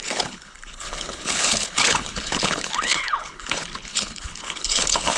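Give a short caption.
Dry sticks and brushwood rustling, cracking and snapping as they are gathered by hand, with loose stones crunching underfoot; irregular sharp cracks among the rustling.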